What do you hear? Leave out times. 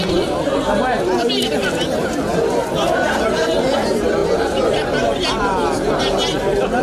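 Crowd chatter: many people talking at once in overlapping conversations, with no single voice standing out.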